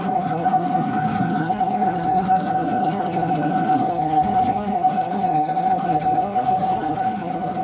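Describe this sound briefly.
Tissue-paper and napkin folding machines running: a steady high motor whine over dense mechanical clatter.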